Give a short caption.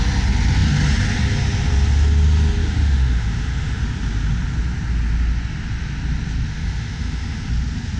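Street traffic at a road crossing: cars and a van driving past.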